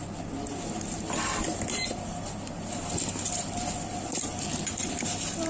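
Alarm padlock and its keys being handled: a few sharp metal clicks with light rattling between, the loudest click just before the end. No alarm siren is sounding.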